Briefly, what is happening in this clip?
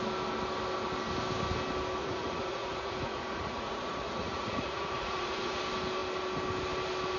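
Airbus A321neo's two geared turbofan engines running at idle as the airliner taxis slowly on the apron.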